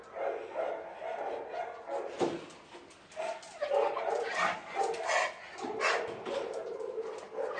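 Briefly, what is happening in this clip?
Dogs whining and barking, in many short repeated calls.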